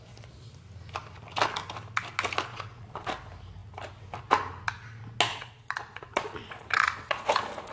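Hard plastic toy truck and toy animal figures being handled: an irregular string of light clicks, knocks and rattles as the pieces go into the caged back and the truck is moved about.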